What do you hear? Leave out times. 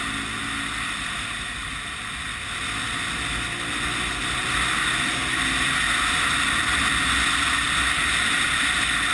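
Honda CB 250 RS single-cylinder four-stroke engine running under way, mixed with heavy wind rush over the microphone.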